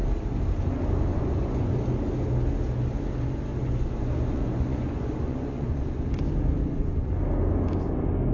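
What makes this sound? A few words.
music drone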